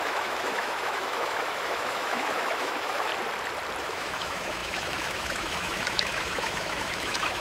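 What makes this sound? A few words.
creek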